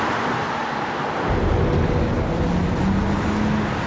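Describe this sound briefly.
Car engines accelerating over road noise, their pitch climbing in two rising sweeps during a car chase.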